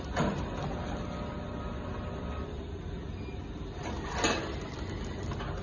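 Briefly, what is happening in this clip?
Vertical form fill seal packaging machine running with a steady mechanical hum, and three louder clacks as it cycles, the first and last with a brief hiss.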